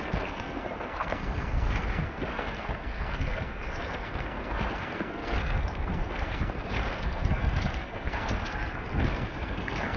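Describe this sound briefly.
Sea water sloshing and splashing right at the microphone as swimmers do front crawl through choppy water, with irregular slaps of arm strokes entering the water.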